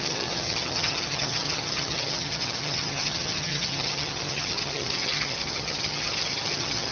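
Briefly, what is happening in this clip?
Steady rain falling on garden plants, wet ground and puddles: an even, unbroken hiss of drops.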